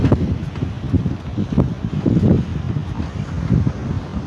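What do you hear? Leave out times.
Wind blowing over a phone's microphone, a low gusting noise that swells and dips unevenly.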